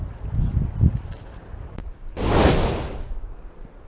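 Low wind rumble on the microphone with scattered handling noise, then one brief loud rustle a little past halfway, as a small clip-on wireless microphone is fastened to a jacket.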